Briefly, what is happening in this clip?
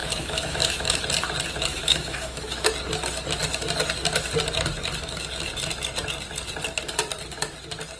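Wire whisk beating a batter in a glass bowl.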